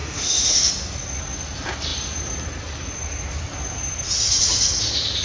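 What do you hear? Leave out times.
Swamp forest ambience: a steady high-pitched insect drone.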